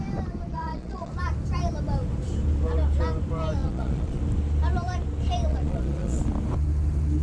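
Pontoon boat's outboard motor running steadily under way, a low drone that grows stronger about one and a half seconds in.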